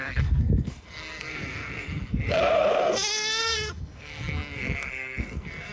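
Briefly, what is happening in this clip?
Newborn Zwartbles lamb bleating, two loud high quavering calls with fainter ones between, a lamb calling for its ewe.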